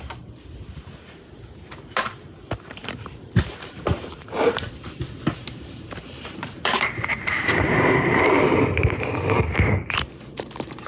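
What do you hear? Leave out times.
Hands handling a small white cardboard gift box.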